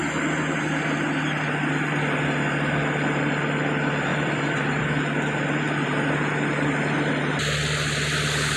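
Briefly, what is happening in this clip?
Diesel engine of a JCB 3DX backhoe loader running steadily while it digs.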